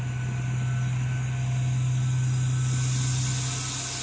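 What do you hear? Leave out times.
Diesel engine of a PESA Link SA136 diesel multiple unit running as the railcar pulls away from the platform.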